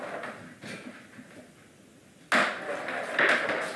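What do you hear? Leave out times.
A small hard plastic toy ball rolling and rattling, batted about by a bobcat kitten, with several sharp clacks where it is struck or hits something.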